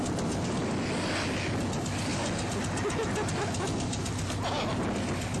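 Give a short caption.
Dodge pickup truck's engine running hard at high revs as its wheels spin in deep, wet snow, the truck struggling for traction. The sound is loud and steady.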